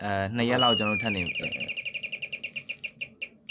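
A high-pitched chirping trill: a short falling whistle, then a rapid run of chirps that slows down and fades out near the end.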